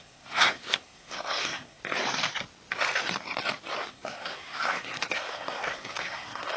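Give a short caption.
A sheet of white paper being crumpled and scrunched in the hands close to the microphone: a dense, irregular run of soft crinkling crackles.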